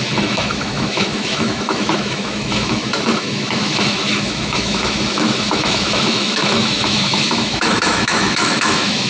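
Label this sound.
spatula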